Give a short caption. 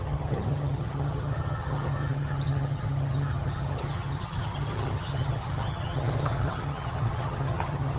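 Outdoor ambience: a steady high-pitched insect drone with scattered faint chirps of small birds over a steady low rumble.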